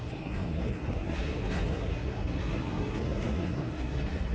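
New York City subway train pulling out along an elevated station's tracks: steady running noise of steel wheels on the rails, with light clickety-clack over the rail joints.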